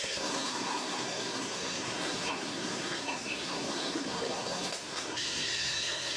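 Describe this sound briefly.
Steady loud hiss of steam from dumpling steamers, its character changing abruptly a few times.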